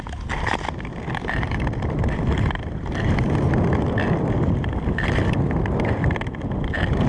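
Long-distance Nordic ice skates gliding and scraping over lake ice, a steady rumbling hiss with wind on the microphone and repeated short clicks of ski-pole tips striking the ice. It grows louder about three seconds in.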